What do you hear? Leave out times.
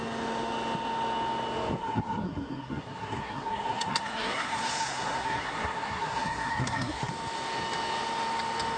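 Fire-truck aerial lift raising its basket.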